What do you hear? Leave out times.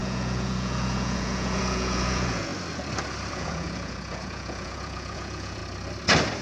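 JCB 3DX backhoe loader's diesel engine running, its revs rising and falling several times as the front loader bucket works gravel.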